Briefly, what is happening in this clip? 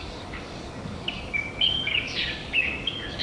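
Japanese white-eyes twittering.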